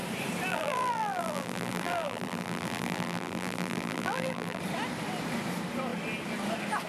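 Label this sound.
kart engine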